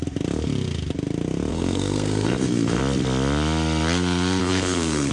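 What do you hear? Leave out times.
Honda RS150/RSX motorcycle's bored-up single-cylinder four-stroke engine, running through a Cardinal Racing 32 mm exhaust with its silencer insert removed.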